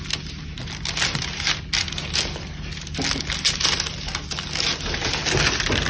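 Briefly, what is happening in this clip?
A sheet of paper being folded and creased by hand, rustling and crinkling in stretches with small taps.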